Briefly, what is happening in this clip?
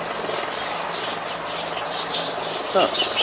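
Steady high-pitched insect trill, finely pulsed, breaking off briefly a few times.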